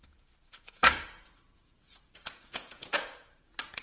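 A deck of tarot cards being shuffled by hand, a few short riffles and slaps of card on card. The loudest sound is a sharp knock about half a second in.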